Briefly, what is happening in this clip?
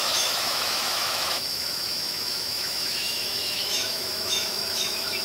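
Crickets trilling in one steady, high-pitched drone.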